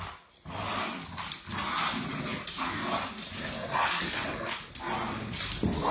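Dogs growling and barking in play while tugging on a rope toy: a low growl runs under short barks. A loud bump near the end as a dog brushes against the camera.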